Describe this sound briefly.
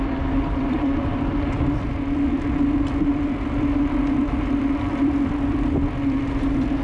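Riding noise from a mountain bike rolling along a paved trail: steady wind rush and tyre rumble with a constant low hum.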